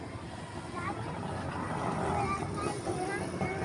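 A motor vehicle passing on the street, its sound swelling about a second in and holding, with faint voices underneath.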